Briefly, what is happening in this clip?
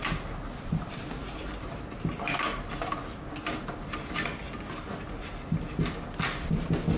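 Power supply cables and their plastic connectors handled inside a metal PC case.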